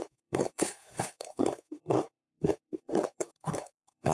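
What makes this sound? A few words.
clay chewing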